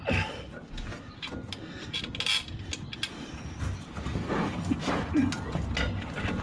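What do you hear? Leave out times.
Irregular metallic clinks, scrapes and knocks of a clutch pressure plate being shifted by hand against the flywheel while its bolts are started in their threads.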